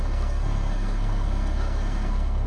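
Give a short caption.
Steady low rumble and water noise aboard a small fibreglass bay boat at sea.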